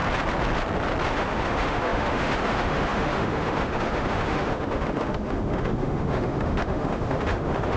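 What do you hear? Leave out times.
Strong wind of about 25–30 knots buffeting the microphone on a sailboat's deck under sail, with water rushing along the heeled hull: a steady, loud rush.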